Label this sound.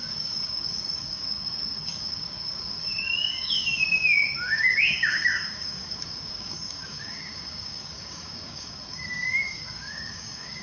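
bird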